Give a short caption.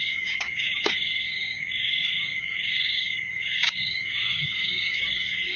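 Night chorus of calling frogs and insects.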